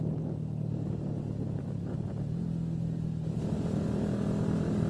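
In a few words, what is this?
motorcycle engine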